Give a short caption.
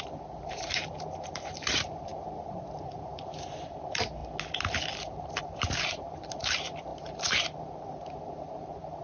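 Soft glittery slime handled by hand, pulled from a plastic tray and pressed into a glass dish: irregular sticky clicks and crackles in clusters.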